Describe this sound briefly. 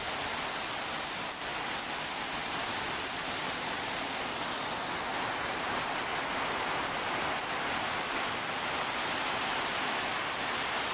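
Heavy tropical downpour: a loud, steady hiss of rain pouring onto trees, roofs and the yard, unbroken throughout.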